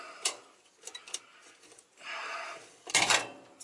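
Metal tool clinks and clanks from a filter wrench and bar being worked against a stuck air dryer filter cartridge, with a cluster of louder clanks about three seconds in.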